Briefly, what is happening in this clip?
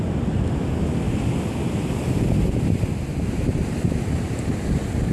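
Wind buffeting the microphone in an uneven low rumble, over the steady wash of ocean surf breaking on the beach.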